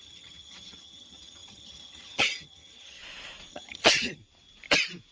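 Three short, sharp coughs: one about halfway through, then two close together near the end.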